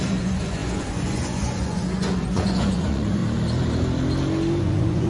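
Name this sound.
vehicle engine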